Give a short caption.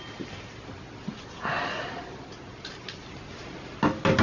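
Screwdriver driving motherboard screws into the steel chassis of a Dell Optiplex small-form-factor PC: irregular clusters of small metal clicks, scrapes and clatter with short pauses between them.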